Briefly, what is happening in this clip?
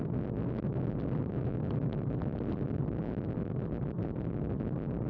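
Steady wind rush and tyre-on-road rumble on a bicycle-mounted action camera's microphone, riding at about 23 mph.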